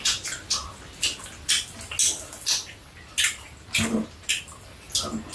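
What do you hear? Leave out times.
Metal chopsticks and a spoon clicking and clinking irregularly against a stainless-steel platter and bowls while grilled fish is picked apart at the table.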